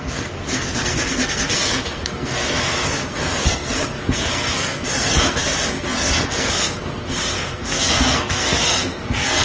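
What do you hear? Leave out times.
Felt-tip marker nib scratching across paper in runs of quick back-and-forth colouring strokes, with short pauses between runs.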